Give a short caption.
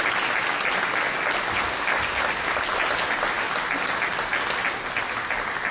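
Audience applauding.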